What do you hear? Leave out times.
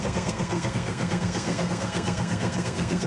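Narrow-gauge steam locomotive hauling a freight train, working steam as it approaches.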